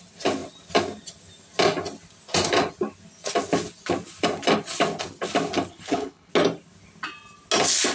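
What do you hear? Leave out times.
Metal clatter and knocking of a wobbly tawa (flat griddle) rocking on the gas stove's grate as a roti is pressed down on it with a wooden roti press.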